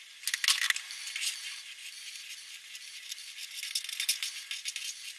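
Felt-tip marker nib scratching across paper in short irregular strokes as letters are outlined, loudest about half a second to a second in.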